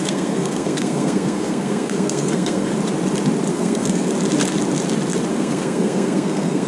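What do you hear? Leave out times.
Table knife spreading Marmite on bread: faint, scattered scratchy scrapes and small clicks over a steady background hum of the room.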